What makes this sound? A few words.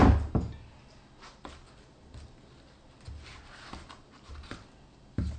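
mixing bowl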